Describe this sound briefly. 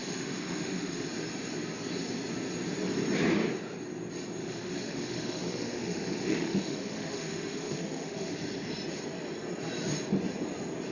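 Running noise heard inside a Washington Metro CAF 5000-series railcar under way: a steady rumble of wheels on rail.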